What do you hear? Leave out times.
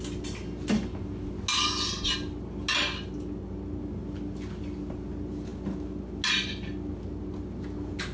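Browned chicken thighs set one by one back into an Instant Pot's stainless steel inner pot holding chicken stock.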